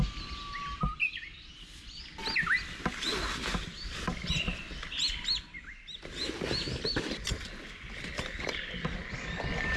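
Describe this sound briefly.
Small birds chirping and whistling.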